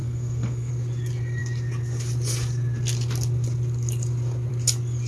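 Hands picking through a pile of boiled crab and shrimp, making faint scattered clicks and squishes, over a steady low hum.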